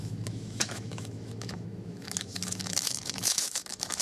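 Foil trading-card pack wrappers crinkling and tearing as they are handled and opened, densest in the second half. A steady low hum runs underneath and stops a little past halfway.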